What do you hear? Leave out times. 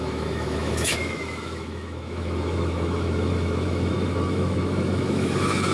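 Twin-turbo diesel truck engine pulling on the road, heard from inside the cab.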